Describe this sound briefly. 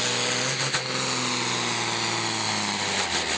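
Pulling tractors' engines.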